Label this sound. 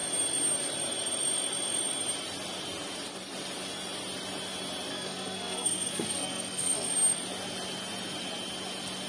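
machinery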